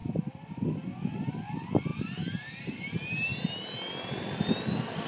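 Align T-Rex 450 electric RC helicopter spooling up: the brushless motor and rotor head whine rising steadily in pitch and getting louder. Irregular low thumps run underneath.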